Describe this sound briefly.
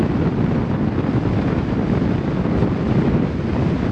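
Wind rushing over the microphone of a car driving at speed, with the low, steady rumble of tyres on the road.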